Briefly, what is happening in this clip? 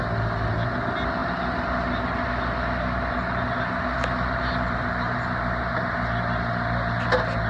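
Mini excavators' diesel engines running steadily as they dig, the engine note swelling in long stretches under load.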